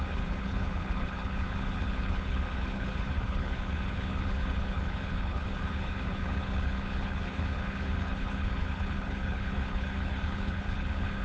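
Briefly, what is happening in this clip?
Kolb FireFly ultralight's engine and propeller running steadily in flight: a loud, even drone with a rough low rumble underneath.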